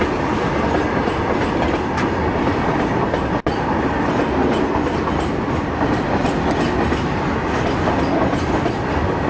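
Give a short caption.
A long freight train of open goods wagons rolling past close by: a steady noise of steel wheels running on the rails, without a break.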